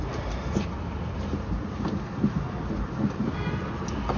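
A squeegee being wiped and scraped across a car's windshield, heard from inside the cabin: irregular scrapes and knocks on the glass, with a short squeak a little past halfway, over the low hum of the idling car.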